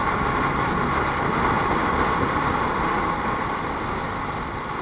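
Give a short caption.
A vehicle under way.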